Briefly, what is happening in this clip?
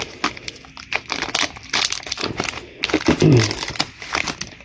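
Foil wrapper of an Upper Deck Artifacts hockey card pack crinkling and crackling in the hands as the pack is opened and the cards are pulled out.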